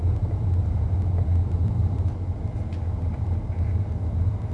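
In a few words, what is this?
rumble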